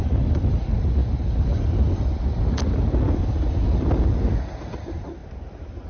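Wind buffeting the microphone as a loud, low rumble that drops away suddenly near the end, with a single sharp click about two and a half seconds in.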